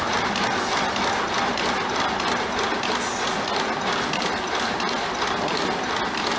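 Vertical single-cylinder hit-and-miss gasoline engine running unloaded, its flywheels coasting with a steady mechanical clatter and clicking, firing only now and then to hold its governed speed.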